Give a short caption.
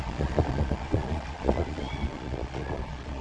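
Double-deck electric suburban trains running over the tracks, a steady rail rumble broken by irregular wheel clicks and knocks.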